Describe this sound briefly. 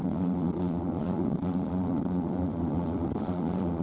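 Dennis Dart single-deck bus heard from inside the saloon while under way: a steady engine drone over tyre and road noise, its pitch shifting a little as the bus changes speed, with faint clicks and rattles from the interior.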